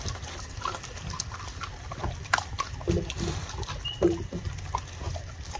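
Coyote chewing and crunching a barbecued rib bone: faint, irregular crunches and clicks.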